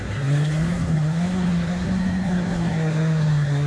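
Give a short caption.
Land Rover Discovery Td5's five-cylinder turbodiesel engine at full throttle as the 4x4 pushes through deep mud.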